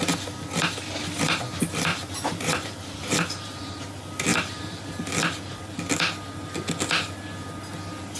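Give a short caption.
A knife slicing an onion.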